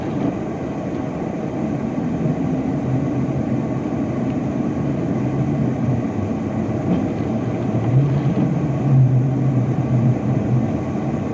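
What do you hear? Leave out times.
UPS package truck's engine working hard as it pushes through deep snow, its rear wheels spinning and throwing snow.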